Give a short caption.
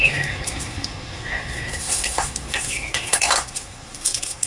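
Garlic cloves being peeled and trimmed by hand with a kitchen knife: irregular sharp clicks of the blade against the wooden counter and light crackling of papery garlic skins.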